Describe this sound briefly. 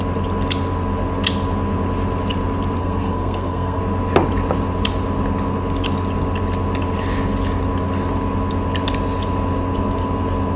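A steady machine hum with a high whine in it, under light scattered clicks and taps of chopsticks against plates and quiet eating sounds.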